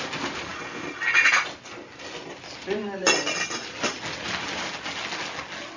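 Gift wrapping paper rustling and tearing as a present is unwrapped, mixed with a few sharp clinks and clatters of metal pots and pans.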